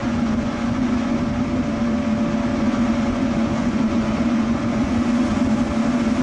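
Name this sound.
vacuum cleaner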